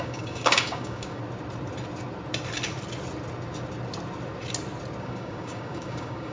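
Metal kitchen tongs clicking and clacking against a pan as a drumstick is turned and basted with sauce: a few sharp clacks, the loudest just under a second in and others near 3 and 5 seconds, over a steady low hum.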